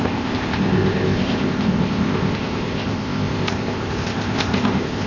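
A vehicle engine running while driving off, its note stepping up and getting louder about half a second in, with a few light clicks and knocks scattered through.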